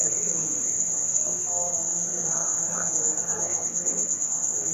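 Crickets chirping in a steady, high-pitched pulsing trill, with faint voices in the background.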